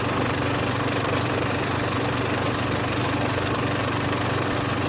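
A film projector running: a steady mechanical whir and fine clatter with a low hum under a hiss.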